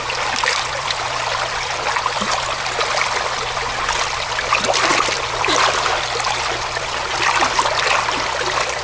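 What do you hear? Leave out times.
Shallow stream water trickling steadily, with frequent small splashes and sloshes as hands scoop and work in it.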